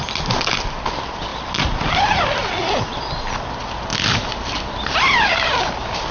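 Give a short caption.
Nylon rainfly of a Kelty Rumpus 4 tent rustling as it is pulled over the tent, with footsteps on gravel and several sharp clicks and knocks.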